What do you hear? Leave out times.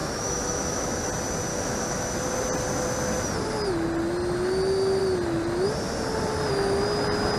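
90mm electric ducted-fan model jets in flight: a steady fan whine over a rushing hiss.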